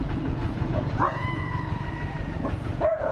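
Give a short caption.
Dog giving one long, high, steady whine.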